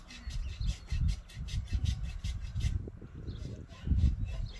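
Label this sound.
hoof rasp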